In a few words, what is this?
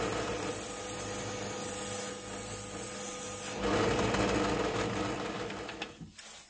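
file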